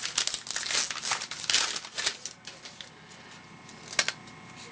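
A baseball card pack's wrapper crinkling and tearing as it is opened and handled, loudest about two seconds in, then quieter with a single sharp tick near the end.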